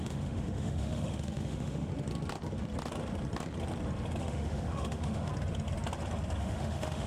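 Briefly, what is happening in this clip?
Custom Harley-Davidson bagger's V-twin engine running steadily at idle, loud and low.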